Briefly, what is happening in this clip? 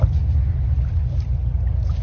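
Wind rumbling on the microphone, with light splashing and lapping of shallow lake water as a child wades and drags a branch through it.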